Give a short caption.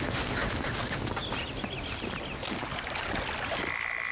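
Frogs croaking in a swampy sound-designed ambience.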